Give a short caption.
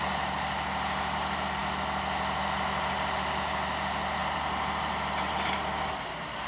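Two crawler dozers, an Allis-Chalmers HD11 and a Caterpillar D6, running their diesel engines while pushing dirt and brush. The engine note is steady.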